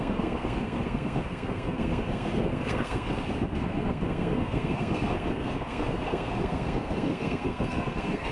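Passenger train running at speed, heard from inside the coach: a steady rumble and rattle of the wheels on the track.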